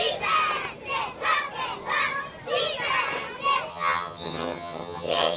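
Sideline crowd and young players shouting and cheering during a youth football play, many high-pitched voices yelling over one another.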